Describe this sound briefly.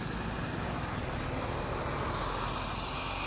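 Road traffic of motorbikes and a truck running, growing steadily louder as the vehicles cross.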